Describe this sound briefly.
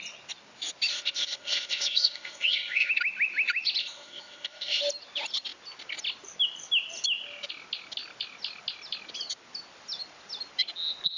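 Several songbirds singing in a forest chorus: rapid chirp series, trills and a held whistled note, one phrase after another, over a faint steady hiss of running stream water.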